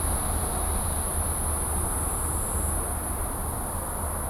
中山高速公路, Hukou Township - Insects and traffic sound
Insects and traffic sound, Next to the highway